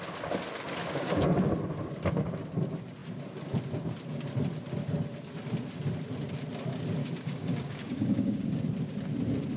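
Thunder rumbling over steady heavy rain, the rumble swelling about one and a half seconds in and again near the end.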